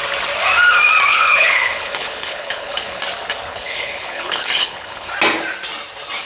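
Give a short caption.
A kitchen utensil stirring and clinking against a pot or bowl, with scattered sharp clicks over a steady hiss.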